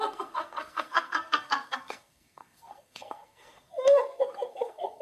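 Laughter: rapid, repeated bursts of laughing for about two seconds, a short pause, then more laughing near the end.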